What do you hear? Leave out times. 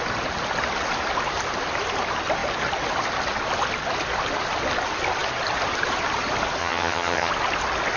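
Steady trickling of aquarium water, an even splashing hiss with fine crackles that does not change.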